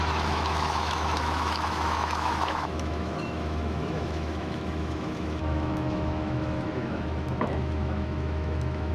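Beaten egg sizzling loudly on a hot iron serving plate, cutting off abruptly about two and a half seconds in. After that comes a softer sizzle over a steady low hum, with a single clank near the end.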